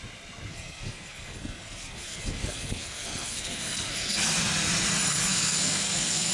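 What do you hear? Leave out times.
Steam locomotive passing close by with a train, its sound growing as it nears.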